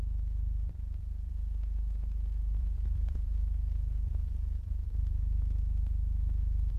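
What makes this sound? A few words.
rumble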